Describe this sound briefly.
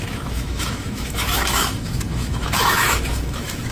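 Plant packaging being torn and crinkled open by hand: faint tearing and rustling in several short bursts.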